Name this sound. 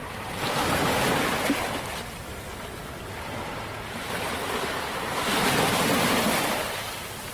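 sea waves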